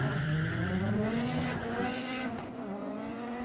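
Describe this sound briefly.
Two street cars launching off a drag-strip start line and accelerating hard, their engines rising steadily in pitch.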